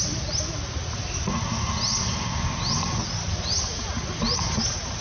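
A bird repeating a short, high, rising chirp about once a second, some in pairs, over a low background rumble of the surroundings.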